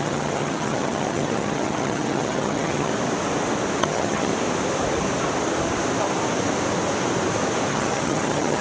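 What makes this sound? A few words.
stream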